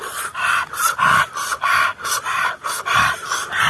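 A man laughing breathlessly in rapid, nearly voiceless huffs, about four a second.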